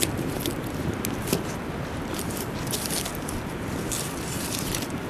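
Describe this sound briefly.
Wood campfire crackling, with irregular sharp pops and snaps over a steady low rush. Pieces of wood knock and scrape as gloved hands arrange them in the fire.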